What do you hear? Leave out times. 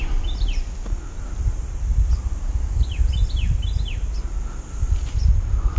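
Small birds singing in repeated bursts of quick, falling chirps, over a low rumble.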